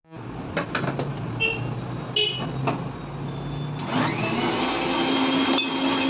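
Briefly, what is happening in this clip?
A few clicks and knocks.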